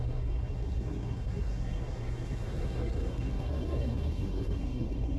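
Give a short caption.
A car's engine running as it moves slowly past close by, a steady low rumble, with faint voices in the background.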